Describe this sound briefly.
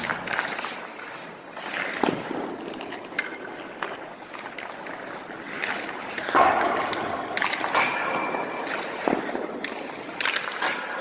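Echoing indoor ice-rink sounds: skate blades scraping the ice and sharp knocks of pucks and sticks, several times, with distant voices.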